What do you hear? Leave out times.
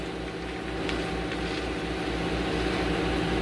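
Bobcat skid-steer loaders' diesel engines running steadily.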